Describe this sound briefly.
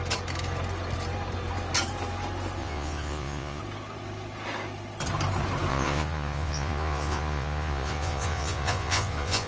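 Diesel engine of a small bulldozer working.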